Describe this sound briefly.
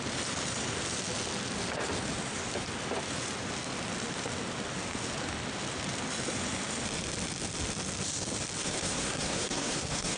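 Pacific saury sizzling on a wire grill over charcoal, a steady hiss with small crackles.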